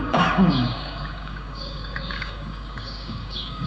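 A man clearing his throat once, briefly, about a third of a second in, followed by a pause of quiet room tone.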